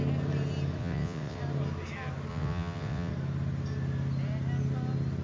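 A faint, distant man's voice speaking in short snatches over a steady low drone.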